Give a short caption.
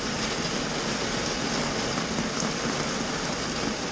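Heavy rain drumming steadily on a car's roof and windshield, heard from inside the car.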